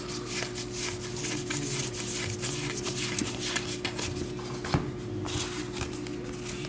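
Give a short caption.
Topps Heritage baseball cards being flipped through by hand, one card slid off the stack after another, giving soft papery rubs and many light clicks, over a steady low hum.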